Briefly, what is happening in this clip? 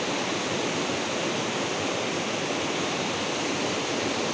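Fast-flowing river rushing steadily over rocks, a constant hiss of turbulent water.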